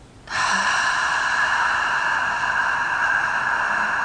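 A woman breathing out slowly and steadily with a long "ffff" hiss, starting about half a second in: the controlled F-sound exhale of a diaphragm-strengthening breathing exercise.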